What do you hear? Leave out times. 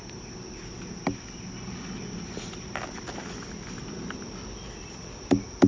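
Steady high chirring of insects.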